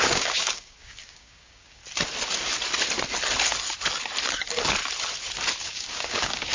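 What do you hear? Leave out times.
Dry grass stems and leaves rustling and crackling as they are pushed aside and brush against the microphone, in loud irregular bursts with a few short lulls.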